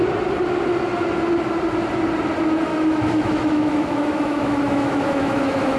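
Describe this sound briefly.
Soviet-era E-series metro train arriving and braking: its traction motor whine falls slowly and steadily in pitch as it slows to a stop.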